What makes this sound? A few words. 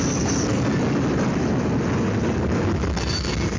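freight train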